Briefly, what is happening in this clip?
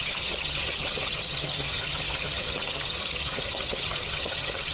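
Whole sprat fish frying in hot oil in a pot: a steady sizzle with scattered crackles all through.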